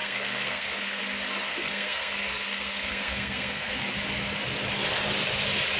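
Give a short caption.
Chicken, potatoes, carrots and tomatoes sizzling in oil in a pot while a wooden spoon stirs them.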